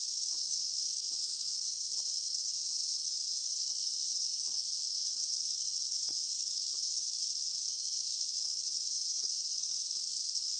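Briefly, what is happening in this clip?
Cicadas in a summer forest, a loud steady high-pitched buzzing chorus that holds an even pitch and level without a break.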